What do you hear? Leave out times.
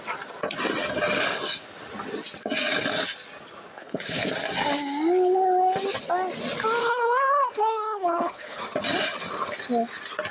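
Grain being raked and swept across a concrete drying floor: repeated short scraping rattles.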